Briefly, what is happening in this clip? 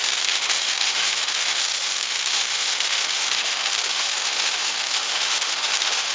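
Heavy rain pelting a car's windshield and roof, heard from inside the car as a dense, steady hiss.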